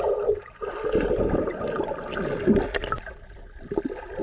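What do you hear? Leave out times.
Muffled underwater water noise picked up by a submerged action camera.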